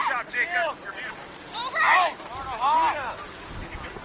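Distant, unclear shouting from people around the field, several calls rising and falling in pitch, loudest about two seconds in. Wind rumbles on the microphone in the second half.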